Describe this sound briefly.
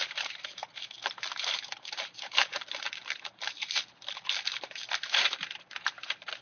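Foil trading-card pack wrapper being torn open and crinkled by hand: a dense, irregular run of crackles and rustles.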